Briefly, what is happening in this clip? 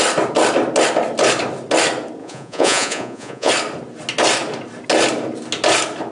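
Hand ratchet wrench on a socket extension turning a screw, its pawl clicking with each back-swing.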